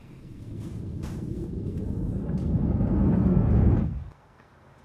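A car's engine rumbling, growing louder for about four seconds and then cutting off abruptly.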